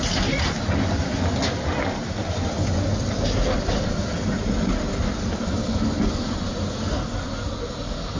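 Tram running on rails: a steady low rumble with irregular sharp clicks and clatter.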